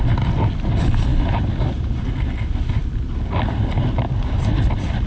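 Wind buffeting the microphone aboard a small boat: an uneven low rumble. A loud thump comes right at the start, and a few lighter knocks follow.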